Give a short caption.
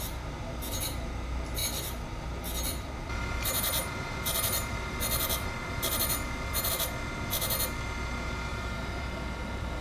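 Surface grinder's abrasive wheel grinding the ends of high-speed-steel cutter blanks held in an angle-vise fixture: a short scratchy burst each time the table carries the work under the wheel, over the steady hum of the wheel motor.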